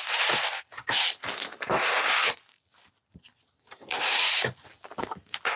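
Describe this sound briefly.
Parts being unpacked from a foam-lined cardboard box: pieces pulled out of the foam insert and set down on a table, making irregular scrapes, rustles and thunks.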